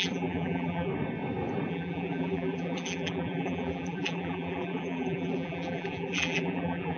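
Steady background drone with a faint hum, broken by a few short clicks.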